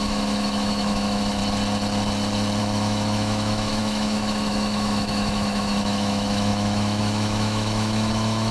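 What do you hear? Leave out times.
Yamaha MT-09 Tracer's three-cylinder engine through an Akrapovič exhaust, running at a steady cruise.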